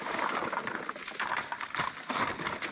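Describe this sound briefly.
Dry sticks and leaf litter crackling and scraping as fallen branches are dragged off a forest path.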